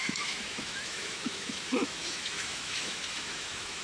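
Steady outdoor hiss with a few light clicks of chopsticks against a plate, the sharpest just after the start, and a brief murmured voice about halfway through.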